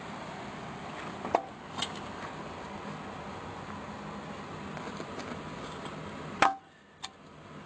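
A steady running noise with a couple of light knocks about one and a half seconds in, then one sharp, loud knock near the end, after which the steady noise drops away for about a second.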